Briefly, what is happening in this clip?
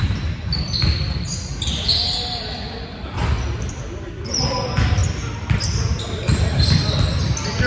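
Basketball game on a hardwood gym floor: the ball bouncing again and again, sneakers giving short high squeaks, and players calling out, all echoing in the large hall.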